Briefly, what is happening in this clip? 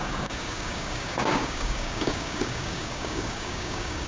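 Clear plastic cover being lifted off a plastic parts tray and handled, with scattered crinkles and clicks of stiff plastic.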